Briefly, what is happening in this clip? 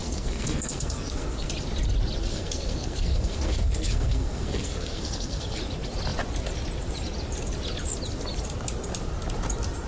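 Small songbirds at a seed feeder giving short, high, faint chirps scattered throughout.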